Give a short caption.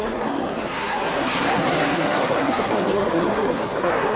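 Sea waves breaking and washing up a sandy beach.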